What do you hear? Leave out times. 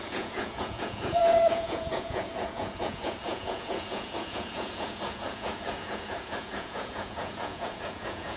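Steam locomotive working toward the listener.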